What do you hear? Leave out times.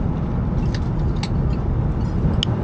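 Steady airliner cabin noise in flight, a dense low rumble.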